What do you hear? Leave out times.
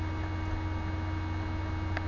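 Steady low electrical hum with faint hiss.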